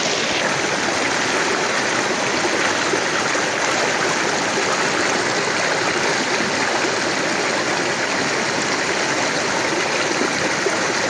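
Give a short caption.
Flowing stream water rushing steadily and evenly.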